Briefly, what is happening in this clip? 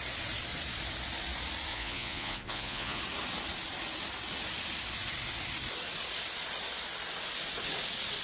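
Spray gun hissing steadily as it sprays wood glue onto the scenery.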